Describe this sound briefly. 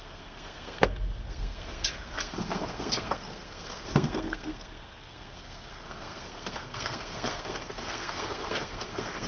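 Cardboard, paper and plastic packaging rustling and crinkling as trash is shifted by hand inside a dumpster.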